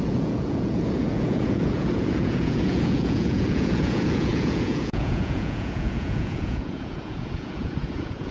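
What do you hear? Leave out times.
Ocean surf breaking and washing up a sandy beach in slow swells.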